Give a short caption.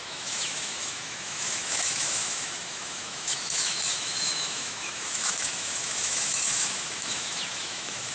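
Dry grass being cut and pulled by hand and gathered into a bundle.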